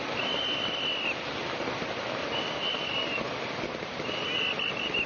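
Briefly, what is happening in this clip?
Dense, continuous crackling of strings of firecrackers going off.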